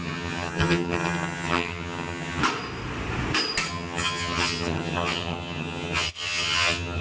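A metal pipe striking the body of a Honda Activa scooter again and again, heavy blows about one a second, some with a brief metallic ring.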